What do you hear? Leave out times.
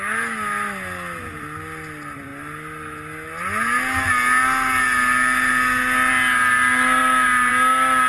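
Snowmobile engine being ridden through powder snow, its pitch swelling up and down as the throttle is worked. It starts fairly quiet.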